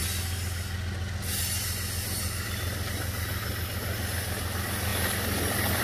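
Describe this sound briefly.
A train going by: a steady, loud low rumble of diesel locomotive engines.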